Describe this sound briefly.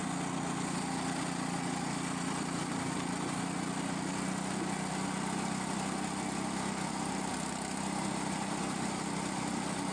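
Small gas engine of a homemade tracked snow sled running steadily.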